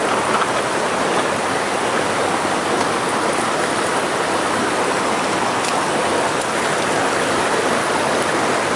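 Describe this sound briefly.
Shallow stream running over rocks with small cascades: a steady rushing of water.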